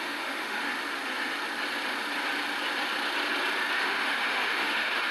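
Texas State Railroad No. 300, a 2-8-0 steam locomotive, working upgrade while still out of sight. It is a steady rushing sound that grows gradually louder as it approaches.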